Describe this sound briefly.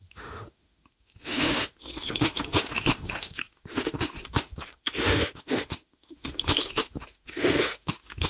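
Close-miked eating of saucy noodles.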